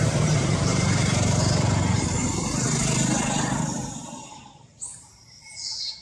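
A passing motor vehicle's engine running steadily, then fading away about four seconds in. Two short high chirps follow near the end.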